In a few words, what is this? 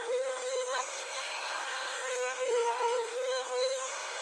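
router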